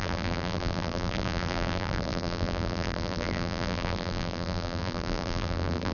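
Steady low background rumble and hum, with faint crinkles of paper burger wrappers being handled.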